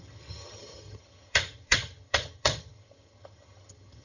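A fretwork panel being fitted against the side of a staircase by hand: a brief scrape, then four sharp knocks in quick succession as it is pushed and tapped into place, with a faint click near the end.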